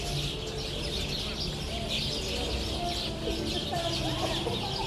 Gyumri, Arménie - Sparrows
In the main pedestrian road of Gyumri, a tree has one thousand sparrows. On the evening, it makes a lot of noise !